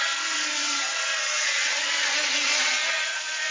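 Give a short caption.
Several small diesel engines on control-line combat model aircraft running together at high revs in a high-pitched, continuous whine. Their pitch wavers up and down in a repeating cycle as the models circle.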